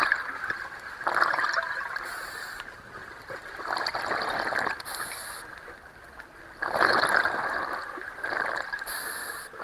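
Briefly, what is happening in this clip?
Scuba diver breathing through a regulator underwater.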